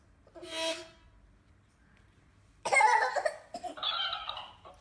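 A short harmonica blast about half a second in, then a toddler's loud laughing shriek about three seconds in. It is followed by higher-pitched, squeaky bursts from a talking toy cat repeating the sounds back.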